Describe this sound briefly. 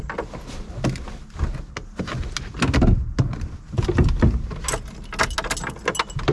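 Keys jangling and clicking at the ignition inside a Renault 20 TL.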